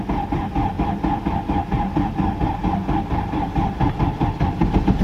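Volkswagen Passat petrol engine idling just after a cold start at −17 °C, with a steady whine over a dense, slightly uneven pulsing.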